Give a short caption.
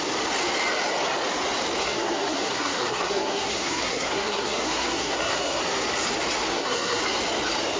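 Amtrak Auto Train's bi-level autorack cars rolling past close by, a steady loud rolling noise of steel wheels on rail.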